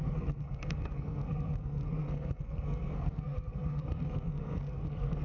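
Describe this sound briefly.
Steady rush of wind and road noise on a low-mounted action camera moving along a paved street. Three faint clicks come through.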